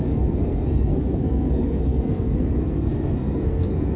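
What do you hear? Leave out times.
Steady low rumble of engine and airflow noise inside an Airbus A321neo cabin in flight, with a faint steady hum.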